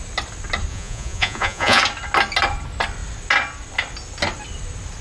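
Spanner clinking and knocking against the nuts and exhaust pipe of a Honda CG125 motorcycle as the stock silencer is unbolted: a string of sharp metallic clicks, the loudest about two seconds in.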